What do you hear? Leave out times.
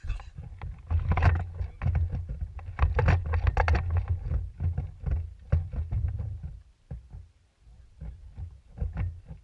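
Rumble and knocks aboard a small fishing boat.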